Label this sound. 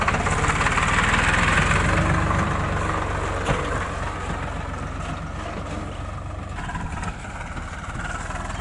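tractor engine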